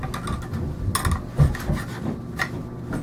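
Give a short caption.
Irregular metallic clicks and clinks from handling a partly stripped Norinco SKS rifle during cleaning.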